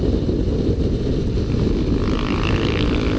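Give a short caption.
Single-cylinder motorcycle engine under way.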